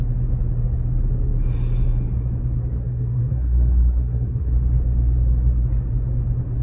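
Steady low hum of room noise, with a brief faint hiss about one and a half seconds in.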